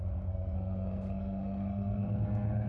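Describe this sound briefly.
Cadillac ATS-V's 3.6-liter twin-turbo V6, fitted with an aftermarket downpipe, under hard acceleration on track.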